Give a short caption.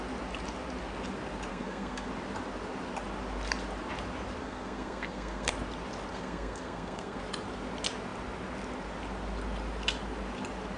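Close-miked chewing and mouth sounds of a man eating paratha soaked in chicken curry, with scattered sharp clicks at irregular intervals over a steady low hum.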